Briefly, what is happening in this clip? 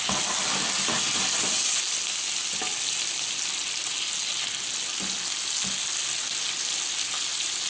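Boiled potatoes frying in oil and foaming butter in a frying pan: a steady sizzle, with occasional knocks of a slotted spatula stirring and turning them.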